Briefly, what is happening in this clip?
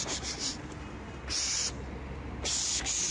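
A person hissing through the teeth to drive pigeons into their coop.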